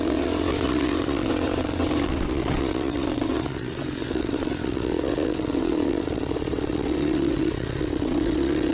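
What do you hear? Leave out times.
Yamaha Warrior 350 ATV's single-cylinder four-stroke engine running under way, the revs rising and falling with the throttle.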